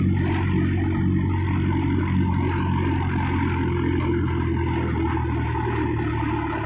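Farm tractor's diesel engine running steadily while the tractor drives along, a constant low drone heard from the driver's seat.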